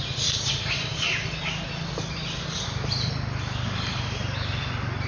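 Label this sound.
bird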